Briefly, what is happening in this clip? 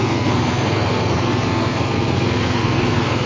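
Mini rice milling machine running steadily, its small 6.5 hp engine driving the mill as it grinds paddy into rice and bran.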